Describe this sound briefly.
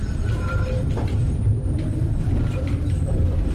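Tram running along the line, heard from inside the passenger car: a steady low rumble of wheels on rails, with clicks and rattles and short high squeals from the wheels now and then.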